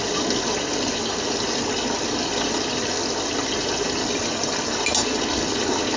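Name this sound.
washing machine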